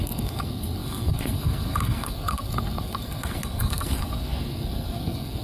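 Low steady outdoor rumble with a faint steady high hiss, and scattered sharp clicks and crackles that stop about two-thirds of the way through.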